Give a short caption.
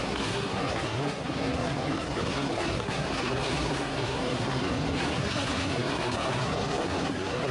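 Long freight train of tank wagons and hoppers rolling past, wheels clattering over the rail joints in a steady clickety-clack.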